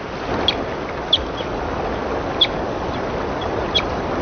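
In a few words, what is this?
river otter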